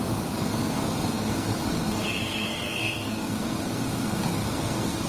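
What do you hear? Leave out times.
Blown film machine's winder running, a steady industrial machine drone with constant hum tones.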